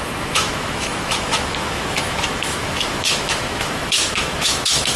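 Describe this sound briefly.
Steel palette knife dabbing and tapping acrylic paint onto paper taped to a board.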